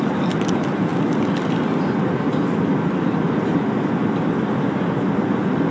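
Steady airliner cabin noise in flight: an unbroken low rush of engines and airflow, with a few faint clicks.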